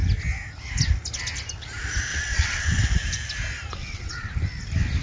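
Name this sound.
bird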